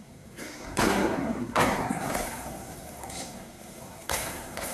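Heavy thuds of a goalball throw and block on a sports-hall floor: two loud impacts about a second in, just under a second apart, and a third softer one near the end. Each rings on in the hall.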